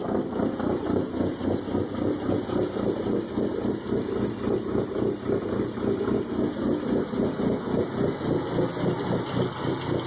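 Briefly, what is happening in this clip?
Dodge SRT-4's turbocharged 2.4-litre twin-cam four-cylinder idling with a steady, rhythmic pulse, the choppy idle of its Crower stage 2 camshafts.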